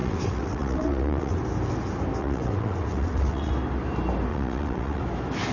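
Marker pen writing on a whiteboard, a few faint scratchy strokes, over a steady low rumbling background noise.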